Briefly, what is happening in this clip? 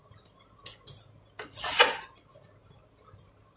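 Small scissors snipping fabric, trimming the excess patch cloth close to the embroidered edge: scattered faint snips and clicks.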